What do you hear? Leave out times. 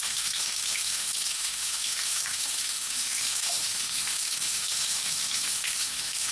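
Water from a shower-spray watering nozzle falling onto potted succulents, their gravel-topped soil and plastic pots: a steady hiss with many small splashes, which the title likens to the sound of rain.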